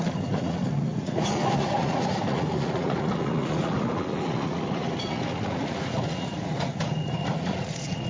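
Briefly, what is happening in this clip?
Electric tram running on rails.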